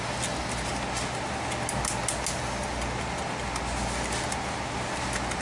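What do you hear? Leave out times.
Small, irregular scratching and ticking as a pointed metal tool scrapes and picks across the solder side of a circuit board.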